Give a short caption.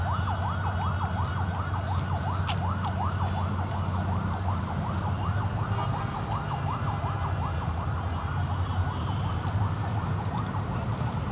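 A warbling siren sounds without a break.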